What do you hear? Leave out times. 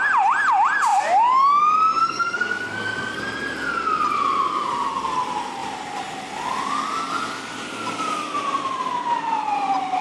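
Fire engine siren switching modes.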